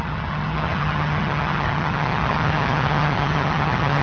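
Steady road traffic noise with a low engine hum that steps down slightly in pitch about one and a half seconds in.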